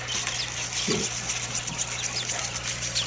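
Newly hatched quail chicks peeping: short, high chirps that slide downward, scattered here and there, over a steady low hum. A soft low thump comes about a second in.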